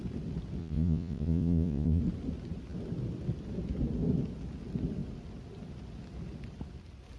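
Thunder rumbling low and rolling in several swells, fading toward the end.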